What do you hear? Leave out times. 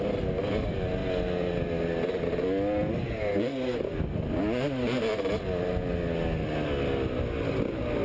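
Motocross dirt bike engine, heard from the rider's helmet camera, revving up and down over and over as the rider opens and closes the throttle and shifts gears around the track.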